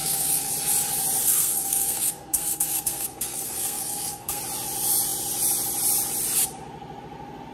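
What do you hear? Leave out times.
Air-fed paint spray gun hissing in two long passes.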